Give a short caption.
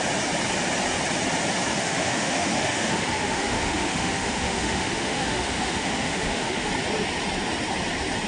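Small waterfall cascading over flat rock ledges.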